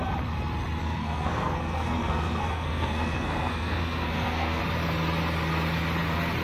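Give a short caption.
Kubota M6040SU tractor's diesel engine running steadily under load, driving a rotary tiller through wet paddy mud. A low drone holds throughout.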